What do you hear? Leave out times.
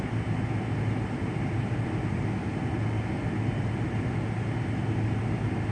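Steady cabin drone of a jet airliner sitting on the ground with its engines at idle, heard from inside by the wing: a deep constant hum under an even rush of noise.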